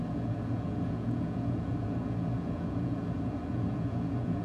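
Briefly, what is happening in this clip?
A steady low machine hum, like a motor or fan running.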